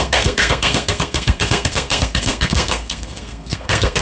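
A deck of oracle cards being hand-shuffled overhand: fast, crisp clicking of cards slapping together. It pauses briefly a little after three seconds in, then starts again.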